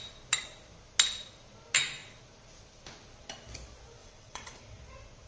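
A steel spoon tapping against stainless steel bowls while crushed garlic is knocked off it: four sharp, ringing metallic clinks about every half second to start, then a few fainter clinks.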